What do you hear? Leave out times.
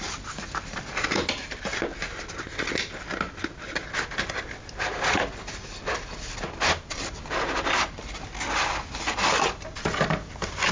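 Hands handling and opening a cardboard box.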